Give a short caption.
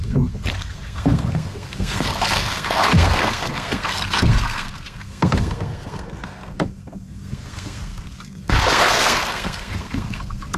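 A large blue catfish splashing and thrashing at the surface beside a kayak as it is landed, with repeated knocks and bumps against the kayak's hull.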